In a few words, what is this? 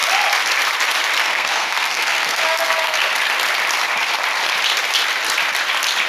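audience applause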